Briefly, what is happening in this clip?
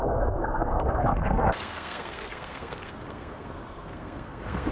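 Shallow sea water lapping and swishing at a calm beach, with wind on the microphone.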